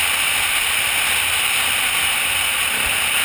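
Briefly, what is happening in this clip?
Off-road motorcycle riding on a dirt trail, heard from a helmet-mounted camera: steady wind rush over the microphone with the bike running underneath, and a few sharp knocks from bumps in the trail.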